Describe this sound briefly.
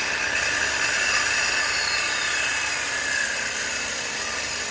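Reciprocating saw cutting through the metal bump-stop nub on a VW Beetle IRS trailing arm.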